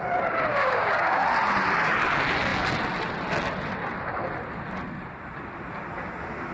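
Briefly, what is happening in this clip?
Blue Angels F/A-18 Hornet jet noise: a steady distant roar.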